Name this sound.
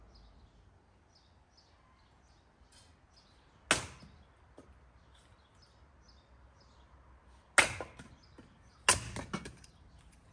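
drill; axe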